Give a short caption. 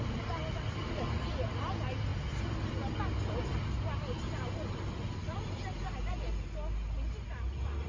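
Murmur of several people's voices, no one speaking clearly, over a steady low outdoor rumble like street traffic.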